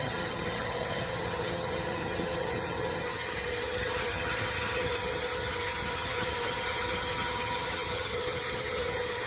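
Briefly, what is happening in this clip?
Bissell PowerForce upright vacuum cleaner running steadily while its hose cleans the carpet.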